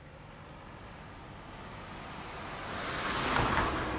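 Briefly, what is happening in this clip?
A car drives past on a street.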